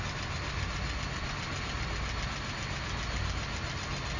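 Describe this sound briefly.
Cordless grease gun running continuously as it pumps grease onto a truck's fifth-wheel plate: a steady motor whirr with a regular low pulsing from the pump strokes.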